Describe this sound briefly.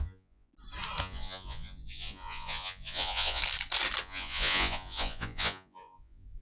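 Panini football card pack being torn open, its wrapper crinkling. There are a few faint crackles early on.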